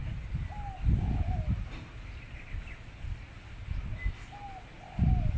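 Spotted dove (tekukur) cooing: two call phrases about four seconds apart, each a short note followed by a two-part falling coo. A low rumble runs underneath and is loudest near the end.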